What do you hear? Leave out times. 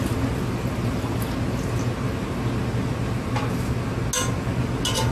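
Cooking liquid from a pot of boiled greens pouring into a sink over a steady background hum.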